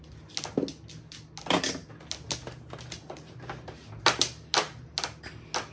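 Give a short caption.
Mahjong tiles clacking on the table as they are drawn, set down and discarded.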